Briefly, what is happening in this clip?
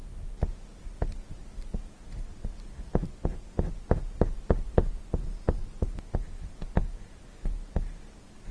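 Oil pastel stick dabbed and stroked in short quick marks on drawing paper.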